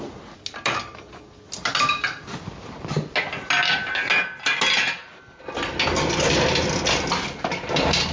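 A shop engine hoist being handled and moved back from the car: scattered metal clinks and clanks, then, from about six seconds in, a continuous rattling as the hoist is rolled across the floor.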